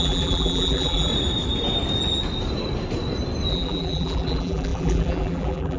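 Train wheels squealing on the rails: a high, steady squeal that rises slightly in pitch and fades out about four seconds in, over the continuous rumble of the moving train.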